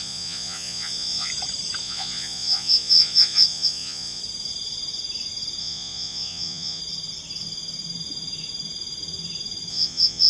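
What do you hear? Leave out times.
Night forest chorus of insects, a steady high-pitched trilling.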